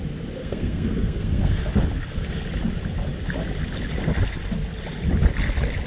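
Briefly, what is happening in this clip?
Wind buffeting the microphone in uneven gusts, a low rumble that rises and falls.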